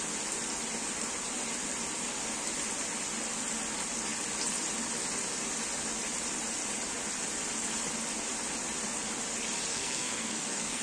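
Chopped green beans deep-frying in a pan of hot oil, a steady sizzle.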